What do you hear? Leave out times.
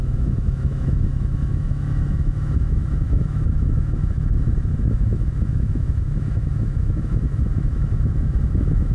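Kawasaki Versys 650's parallel-twin engine running at a steady cruise, picked up by a bike-mounted camera, under a low rumble of wind on the microphone.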